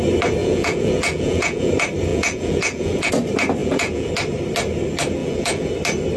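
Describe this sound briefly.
Hand hammer striking red-hot wrought iron on an anvil, with a ringing clang at each blow.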